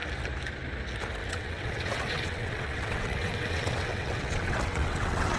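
A car engine running at low speed, a steady low rumble that grows gradually louder.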